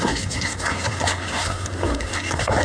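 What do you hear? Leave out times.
Paws scratching and rustling on a cardboard box as a small-clawed otter reaches in through a hole and a cat paws at it from inside.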